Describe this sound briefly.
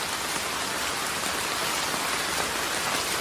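Steady rain falling: a soft, even hiss with no humming or other sound over it.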